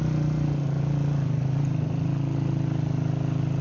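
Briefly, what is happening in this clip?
Motorcycle engine running steadily while riding a dirt track.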